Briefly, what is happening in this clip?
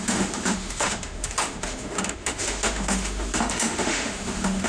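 Irregular clicks, knocks and metallic clatter of an old desktop PC's sheet-steel chassis and drive cage being handled and dismantled by hand, with power-cable plugs being worked loose.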